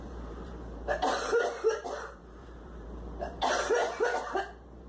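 A girl in a coughing attack: a single cough, then two runs of several quick coughs about two seconds apart.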